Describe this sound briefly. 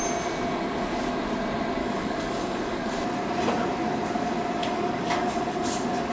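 Steady low hum and rumble of shop ambience.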